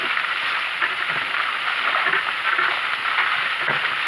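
Donkey-drawn cart rolling at a walk on a dirt track: faint steady crunching of the wheels and hooves, with soft thuds about twice a second and small scattered ticks, one sharper click near the end.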